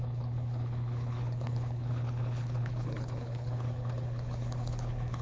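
LG Turbo Drum washing machine's drain pump running with a loud, steady hum. The pump is starting to fail: its shaft has begun to stick, so it sometimes catches and sometimes does not.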